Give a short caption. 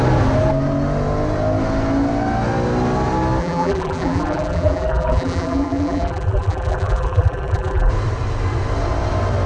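BMW E46 M3's S54 straight-six engine, heard from inside the stripped cabin, pulling hard.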